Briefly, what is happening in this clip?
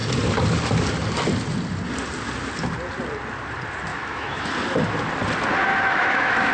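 Water sloshing and splashing as a submersible pump is carried and waded into a shallow river, with people's voices.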